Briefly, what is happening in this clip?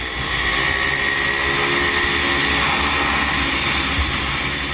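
Pit bike's single-cylinder four-stroke engine heard from on board, revving up along each short straight and dropping back for each corner, over and over.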